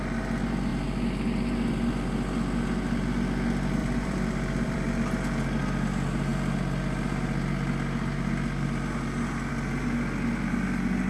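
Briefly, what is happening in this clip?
Compact diesel tractor engine running steadily under load while it pulls a rear box blade across loose dirt.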